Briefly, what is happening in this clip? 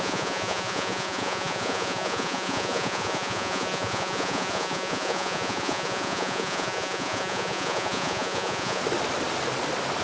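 Water pouring down at a rapid rate underground, a steady unbroken rush of falling water.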